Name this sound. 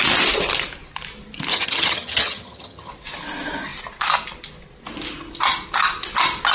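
plastic wrap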